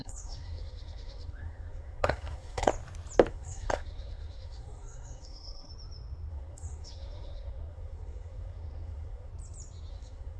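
Woodland birds singing, with high chirps and short descending trills, over a steady low rumble. About two seconds in comes a short cluster of four or five sharp knocks, the loudest sounds.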